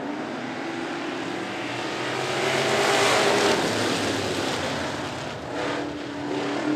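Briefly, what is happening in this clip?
A pack of Classics-division dirt-track race cars running at speed around the oval, their engines blending together.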